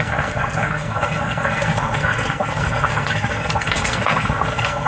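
Pot of rice boiling on the stove: a steady bubbling hiss, with one sharp click about four seconds in.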